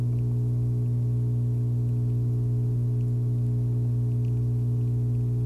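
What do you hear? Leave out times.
A steady low hum with a stack of overtones, unchanging in pitch and level.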